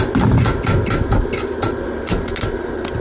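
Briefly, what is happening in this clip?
Electric arc welding on a steel roof frame: irregular sharp pops and crackles over a steady hum.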